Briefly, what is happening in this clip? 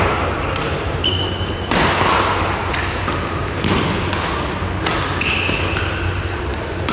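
Badminton rally.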